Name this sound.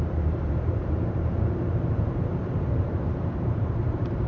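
car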